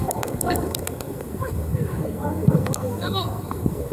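Football being played: players calling out across the pitch, with sharp thuds of the ball being kicked, the loudest a shot about two and a half seconds in.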